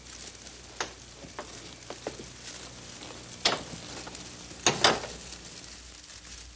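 Steady hiss of an old television soundtrack with a few scattered soft knocks and clicks; the loudest come about three and a half seconds in and as a close pair about five seconds in.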